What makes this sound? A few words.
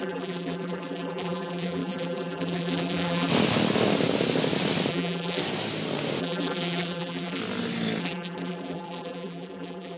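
kart engine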